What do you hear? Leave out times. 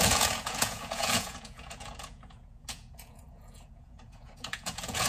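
Paper rustling and crinkling, likely a cookie's paper sleeve being handled, in two bouts.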